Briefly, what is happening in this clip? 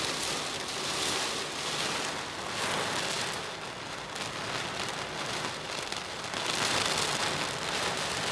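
Heavy rain hitting the windshield and roof of a Toyota Hiace camper van, heard from inside the cab.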